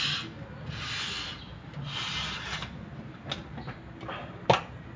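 Toyota Hilux brake pad being scrubbed by hand to clean its lining, three rasping strokes about a second apart. Then a few sharp clicks or knocks near the end.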